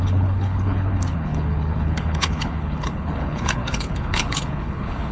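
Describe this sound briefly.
Hand tools clicking and clinking against the metal of a Harley-Davidson Sportster while the battery cover and clamp are worked loose.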